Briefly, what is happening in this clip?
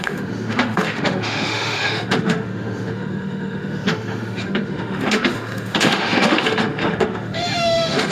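Excavator's diesel engine running steadily as its hydraulic bucket presses down on a coconut.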